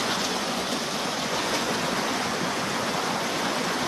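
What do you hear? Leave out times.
Shallow rocky river rushing steadily over small cascades and stones.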